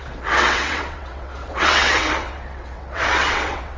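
A woman breathing hard from exertion during push-ups: three forceful breaths, evenly spaced about a second and a quarter apart.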